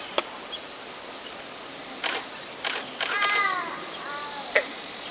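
Steady, high-pitched pulsing trill of an insect chorus, such as summer crickets or katydids. It carries a few faint clicks, and two short falling calls come a little past halfway.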